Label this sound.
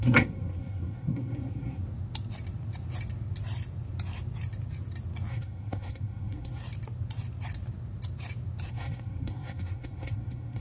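vegetable peeler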